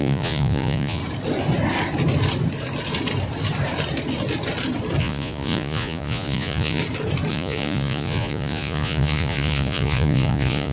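Steady cabin noise of a car driving on a wet road in rain: a low engine and road drone, with tyre noise from the water and many faint ticks of rain on the windscreen.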